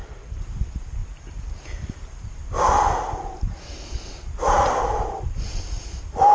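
A mountain biker breathing hard, three heavy exhales a little under two seconds apart, the last the loudest with a slight voiced groan. Wind rumbles on the helmet-camera microphone throughout.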